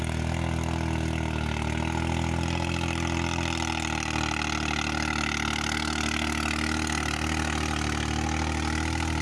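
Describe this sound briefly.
New Holland 3600-2 tractor's three-cylinder diesel engine running steadily under load while it pulls a seven-tine cultivator through dry soil.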